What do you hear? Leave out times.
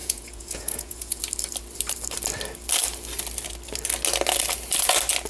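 Foil booster-pack wrapper of a Pokémon card pack being torn open and crinkled by hand.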